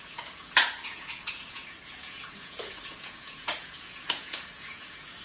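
Spice jars and their lids being handled on a kitchen counter: a scatter of sharp clicks and knocks, the loudest about half a second in.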